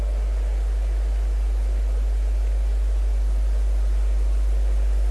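Steady low hum with a faint hiss above it, carried in the microphone's sound feed while no one speaks.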